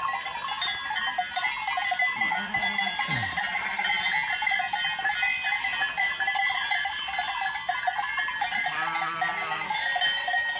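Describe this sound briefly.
Many livestock bells clanking and ringing without a break, as a herd of bell-wearing animals grazes.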